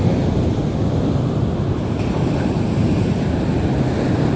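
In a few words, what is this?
sea waves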